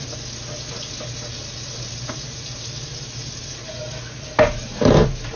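A steady watery hiss, typical of a pot of crab broth simmering on the stove, over a low hum. A sharp knock and a short low sound come near the end.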